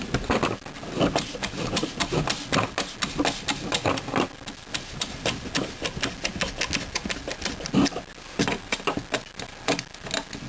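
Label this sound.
hand tool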